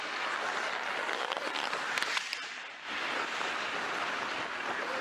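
Ice-hockey skate blades scraping and carving across rink ice, a loud steady hiss, with a few sharp clicks a little past two seconds in and a short lull near three seconds.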